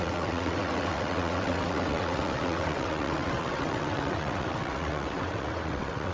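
Caterpillar 6015B hydraulic mining excavator at work, its engine a steady low rumble under an even roar.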